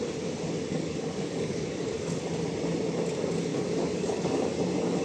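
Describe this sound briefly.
Hussain Sagar Express passenger coaches rolling past on the nearby track: a steady rumble of wheels on rail that slowly grows louder.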